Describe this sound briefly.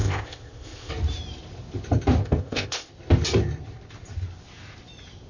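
Irregular knocks, clunks and rattles of hands working on cables and metal fittings inside a metal equipment bay.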